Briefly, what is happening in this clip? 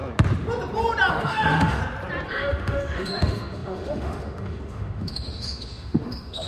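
Live basketball play on an indoor wooden court: a basketball bouncing and thudding.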